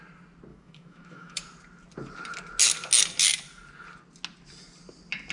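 Hand socket ratchet clicking as it turns in the small screw that holds the new brake rotor to the hub, with three louder clicks about a third of a second apart midway and a few more near the end.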